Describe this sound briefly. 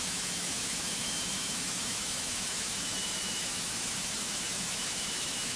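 Steady rushing hiss of airflow and engine noise in a Cessna light plane's cockpit on final approach with power reduced to about 1500 rpm, with a faint low hum underneath.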